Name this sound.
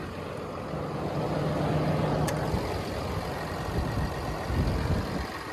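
diesel engine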